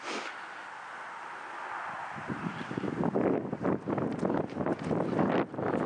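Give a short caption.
Wind buffeting the camera's microphone in uneven gusts.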